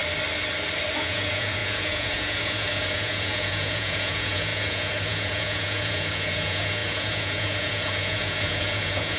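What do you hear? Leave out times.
Front-loading washing machine on its final rinse cycle: a steady whirring hiss from the machine and water in the drum.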